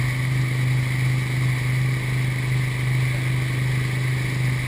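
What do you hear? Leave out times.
A wakesurf towboat's engine runs at a steady cruising speed as a constant low drone, with the wake's churning, rushing water mixed in.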